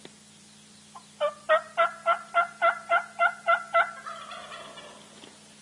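A series of about ten loud turkey yelps, about four a second, trailing off into a quieter rattle.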